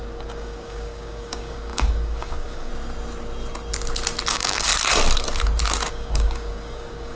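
Hockey trading cards being handled and flipped through by hand: scattered light clicks and slides of card stock, with a louder crinkling rustle about three and a half to five and a half seconds in.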